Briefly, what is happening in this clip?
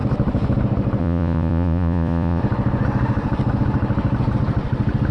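Single-cylinder motorcycle engine idling steadily at close range, with a fast, even pulse.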